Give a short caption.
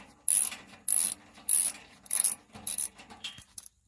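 Hand socket ratchet backing out a tight 15 mm skid-plate bolt.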